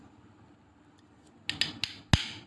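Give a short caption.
Small watchmaker's hammer tapping a steel pin punch.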